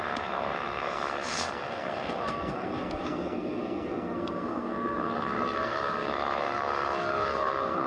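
Sustained droning tone with many overtones, slowly shifting in pitch over a hiss, from a VHS tape soundtrack played through a TV's speakers. There is a brief crackle about one and a half seconds in.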